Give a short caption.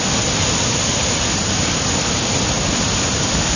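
Waterfall at high spring-runoff flow: a steady, loud rush of whitewater pouring over rock ledges.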